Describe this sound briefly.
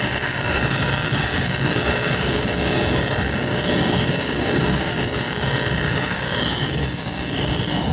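TIG welding arc burning steadily on a tubing tee joint: a continuous, even hiss carrying a faint high whine.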